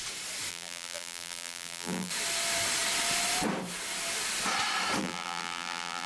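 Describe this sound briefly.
GWR Manor-class steam locomotive 7802 starting away: a loud, continuous hiss of steam from its open cylinder drain cocks, with slow exhaust chuffs that come quicker as it gathers speed.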